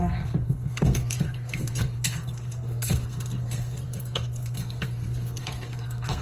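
Scattered light clicks and taps of bowls and utensils being handled around a glass-top stove, over a steady low hum.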